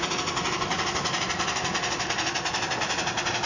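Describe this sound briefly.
Narrow-gauge steam locomotives working a train.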